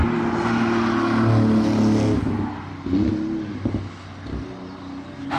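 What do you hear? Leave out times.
Porsche 911 GT2 RS twin-turbo flat-six accelerating hard past the trackside microphone, its engine note climbing.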